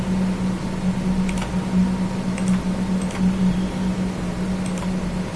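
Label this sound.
computer mouse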